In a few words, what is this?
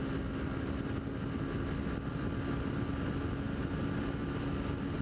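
motorcycle engine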